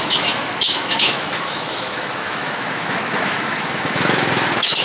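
Street-stall ambience: a motor vehicle engine running in the street, growing louder about four seconds in, with sharp clinks of metal pots and utensils about a second in and again near the end.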